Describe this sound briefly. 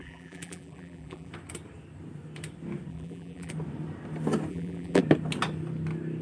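Sharp metal clicks and knocks of bolts and parts being handled on a scooter engine's cylinder head.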